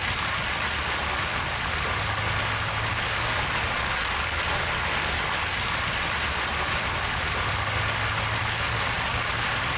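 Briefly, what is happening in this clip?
Floating pool fountains spraying, with water falling back onto the pool surface in a steady, rain-like splashing hiss and a low hum underneath.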